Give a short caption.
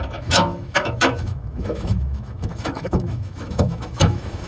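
Union nut being screwed and tightened onto a threaded fitting to crimp a compression olive onto a new stainless-steel petrol line: irregular metallic clicks and short scrapes in several short spells.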